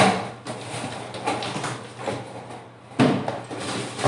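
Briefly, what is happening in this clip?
Long cardboard box being slit along its taped seam and its flaps pulled open, cardboard scraping and rustling in several bursts.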